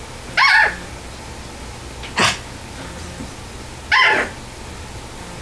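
Small Jack Russell terrier mix giving two short, high-pitched barks about three and a half seconds apart, with a single sharp click between them.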